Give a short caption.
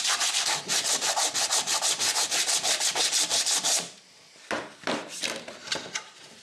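A sanding block, sandpaper wrapped on a wooden block, scrubbing the dried white rabbit-skin-glue ground on a wooden tray smooth before painting.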